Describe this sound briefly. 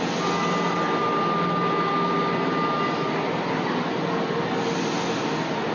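São Paulo Metro Line 1 train (fleet I) moving slowly through the station.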